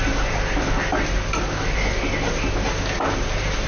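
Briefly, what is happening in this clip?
Slotted spatula clicking lightly against a non-stick frying pan a few times, spaced out, as the edges of a gram-flour pancake are pushed into a round, over the faint steady hiss of the batter frying.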